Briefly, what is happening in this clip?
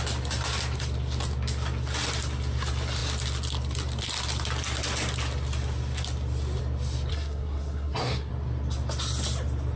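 Intermittent light clicks and taps of plastic toy kitchenware being handled.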